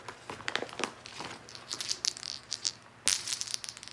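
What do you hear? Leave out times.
A cat playing with a feather wand toy and a small green toy on a quilted bedspread: irregular scratchy rustles and crackles as it bats, grabs and tugs at them.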